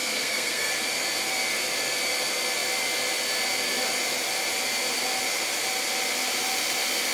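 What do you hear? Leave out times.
CNC wood lathe's belt-sanding unit running against a spinning turned wooden leg.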